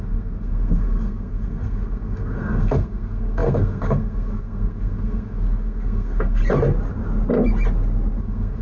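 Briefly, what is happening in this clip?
Furniture and cushions being moved by hand: scattered knocks and thumps over a steady low hum.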